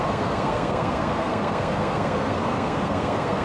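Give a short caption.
Metro station escalator running: a steady mechanical rumble from its moving steps and drive, with a faint steady high whine over it.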